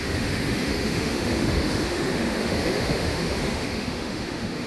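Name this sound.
ocean waves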